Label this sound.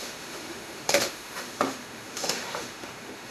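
spoon and pot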